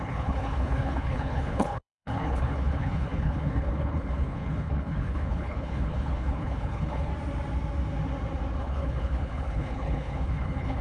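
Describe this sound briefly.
Southeastern Class 465 electric multiple unit running, heard from inside the carriage: a steady rumble of the train on the track with a whine that slowly shifts in pitch.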